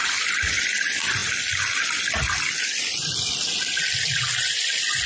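Food cooking on a stove top: pheasant simmering in a cream and milk sauce in a cast-iron pot next to a pan of frying vegetables, giving a steady sizzling hiss. There is one sharp click about a second in.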